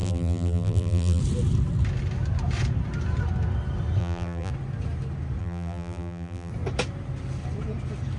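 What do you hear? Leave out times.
Steady low rumble heard from inside a vehicle.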